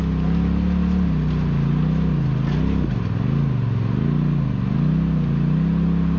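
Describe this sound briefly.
Off-road vehicle's engine running under changing throttle, its pitch rising and falling again and again, with a few knocks and rattles.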